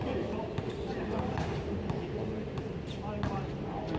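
A basketball bouncing on an outdoor hard court: a few separate sharp thuds, the loudest about one and a half seconds in.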